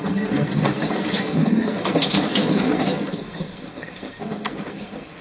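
Water streaming and dripping into a sink as wet knitted wool fabric is squeezed by hand to press out the excess water; the dripping grows fainter near the end.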